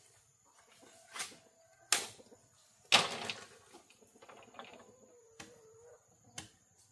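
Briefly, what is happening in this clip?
Irregular sharp knocks and clacks from hand work on bamboo.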